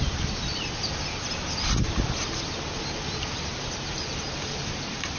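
Outdoor ambience by the water: low rumbling buffets on the microphone and a single thump about two seconds in, with a few faint high chirps and a soft click near the end.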